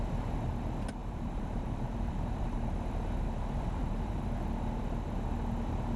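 Piper Warrior's four-cylinder Lycoming engine idling with the power pulled all the way back, under a steady rush of air noise in the cabin as the plane glides on a simulated engine-out approach.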